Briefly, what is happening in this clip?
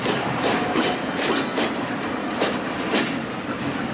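Wheels of a passing relief train, passenger coaches and a rail-mounted breakdown crane wagon, clattering over the rail joints in a steady clickety-clack.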